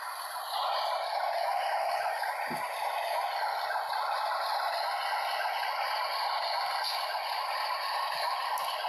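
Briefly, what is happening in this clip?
Model BNSF diesel locomotives running on a layout's track, a steady rattling run of wheels and motors.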